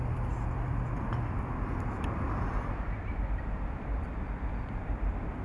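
Steady outdoor city background noise with a low rumble.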